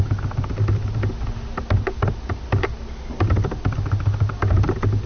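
Typing on a computer keyboard: irregular runs of key clicks with a few louder, sharper key presses.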